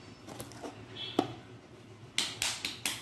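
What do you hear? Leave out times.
Fingernails scratching and picking at the packaging of a small cardboard box and its plastic wrap.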